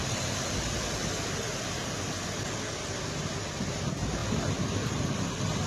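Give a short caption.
Heavy trucks' diesel engines running steadily as a line of lorries drives slowly through shallow floodwater covering the road.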